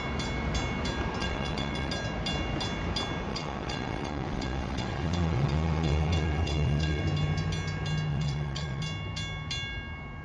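Railroad grade-crossing warning bell dinging steadily, about three strikes a second, while the crossing gates lower; it stops near the end once the gates are down. A low engine drone swells underneath in the second half.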